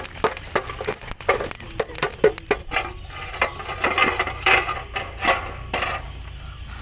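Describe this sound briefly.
Charcoal being stirred with a stick in a metal barbecue grill.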